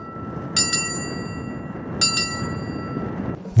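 A small hand-rung bell on a post, ringing the ceremonial last bell for the end of the school year. It is still ringing from an earlier stroke, then is struck twice more about a second and a half apart, each clear, several-toned ring dying away.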